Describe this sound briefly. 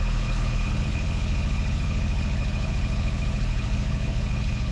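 Hyundai Tiburon's 2.7-litre V6 idling smoothly with a top-end tick still there. The owner takes the smooth idle as the misfire cured by fitting the correct 1-volt O2-sensor ECU; he thinks the ticking is a separate problem.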